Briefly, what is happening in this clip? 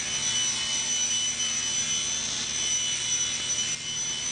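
Table saw running and cutting, a steady whine with a high tone, as a strip of small wooden segment pieces glued to a waste block is run along the fence to trim a clean edge.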